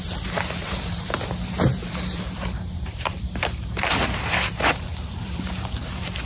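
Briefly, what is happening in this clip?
Footsteps on dry grass and a concrete tee pad, with scattered light knocks, over a faint steady chorus of insects.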